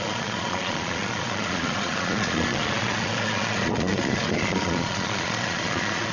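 Norfolk Southern GE ES44DC diesel locomotive's V12 engine running steadily as it pulls a train toward the listener, a low even drone. A short flurry of knocks comes about three and a half seconds in.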